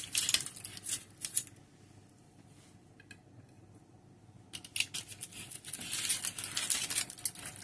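Metal palette knife clinking and scraping against a ceramic plate as a piece of fish is laid on it. There is a quick run of clicks and scrapes, a quiet spell of about three seconds, then more scraping and clinking.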